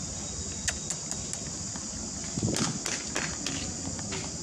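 Insects droning steadily at a high pitch, with a run of sharp clicks or taps over it: four quick ones about a second in and another cluster, one with a dull thud, around the middle.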